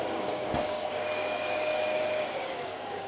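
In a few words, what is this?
vacuum cleaner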